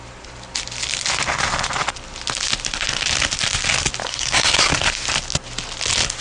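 Scissors cutting through bubble-wrap packaging, with the plastic crinkling and crackling as it is handled and pressed, a dense run of crackles and snips starting about half a second in.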